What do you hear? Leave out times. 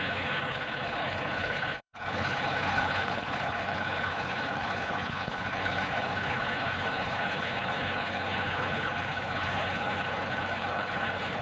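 Stick (arc) welding with a rod electrode, laying weld beads on a steel plate: the arc runs continuously over a steady machine hum.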